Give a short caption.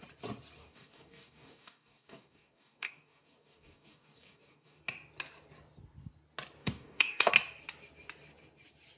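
Wooden rolling pin rolling paratha dough out on a floured wooden board: soft rubbing and scraping with scattered knocks of wood on wood as the pin is pushed back and forth.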